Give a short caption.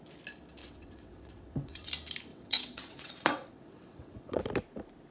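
Metal serving tongs clinking against a ceramic plate a few times.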